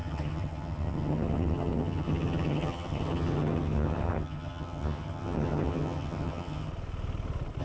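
Motorcycle engine running steadily at low speed, with a dense low beat.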